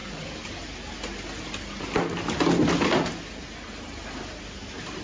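A sharp knock, then about a second of splashing water and clatter as the catch is handled in water.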